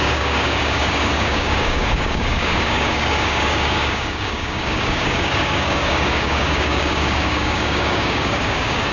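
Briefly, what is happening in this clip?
Loud, steady machinery noise in a ship's engine room: a constant low hum under an even roar of running equipment.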